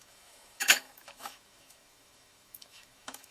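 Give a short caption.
Small clicks and knocks of a plastic laptop power adapter and small tools being handled and set down on a cutting mat.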